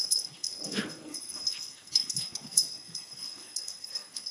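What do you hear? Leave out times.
Small puppy making excited vocal sounds in short bursts, a few of them louder, while it plays with soft toys, over small scattered clicks. A faint steady high-pitched tone runs underneath.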